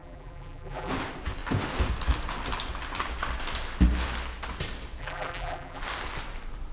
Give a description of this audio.
A person taking down a large (approx. 5 x 3 x 3 meter) bubble tent that was used for storing items in a nitrogen atmosphere. The bubble material (aluminum compound material) is cut to pieces, folded up and placed on a pallet truck with which it is pulled away later on. Floor protection from PVC Material is rolled up. Some parts made of wooden bars are dismantled. The space is cleaned with a broom, the waste taken out and the area is locked. Binaural recording. Recorded with a Sound Devices 702 field recorder and a modified Crown - SASS setup incorporating two Sennheiser mkh 20 microphones.